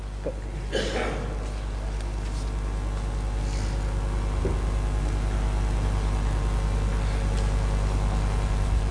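Low, steady rumble in the assembly chamber, growing gradually louder, with a brief louder burst about a second in.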